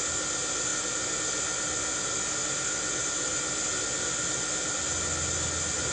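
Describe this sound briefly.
Steady electric-motor whine over a hiss, unchanging.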